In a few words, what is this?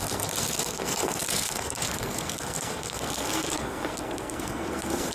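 footsteps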